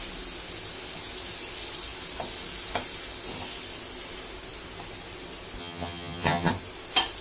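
Potato and brinjal pieces in a wet spice and poppy-seed gravy sizzling in a pan while a spatula stirs them, with a few light scrapes. Near the end come three sharp knocks of the spatula against the pan.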